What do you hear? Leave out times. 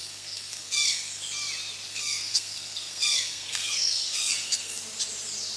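Birds calling: quick runs of short, sharp, downward-sliding chirps, with short pauses between the runs.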